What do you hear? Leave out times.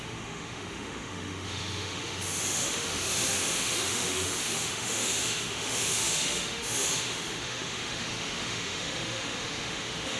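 Two-colour UV-drying screen printing machine with three servo motors running through its automatic print cycle.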